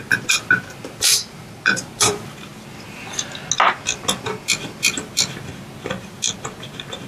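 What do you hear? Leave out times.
Irregular light clicks and small metallic clinks of hand tools and nuts being worked off the meter-movement posts of an old Simpson 260 analog multimeter.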